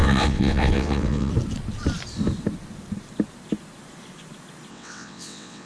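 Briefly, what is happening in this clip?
Birds chirping in the background.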